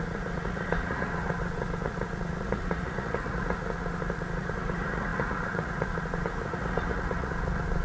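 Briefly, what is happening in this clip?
Lambretta scooter's Casa Performance SSR265 two-stroke engine idling faintly in stopped traffic.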